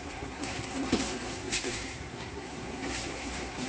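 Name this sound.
tool handling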